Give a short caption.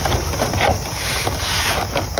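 Many quick, irregular clicks and scrapes from wooden chopsticks knocking and rubbing inside a homemade cardboard whack-a-mole toy as its balls are worked up and down through the holes.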